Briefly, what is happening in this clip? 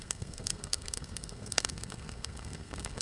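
Campfire crackling, with scattered sharp pops and snaps.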